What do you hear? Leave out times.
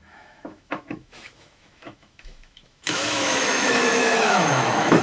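Power drill driving screws into timber shelving.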